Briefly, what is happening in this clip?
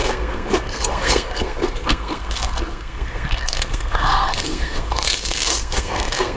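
Close-miked biting and chewing of a crisp, breadcrumb-coated deep-fried snack on a stick.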